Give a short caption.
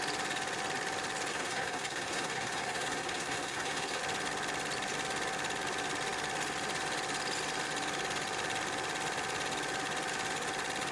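Super 8 film projector running: a steady mechanical whirr with a constant hum that does not change across the scene cuts.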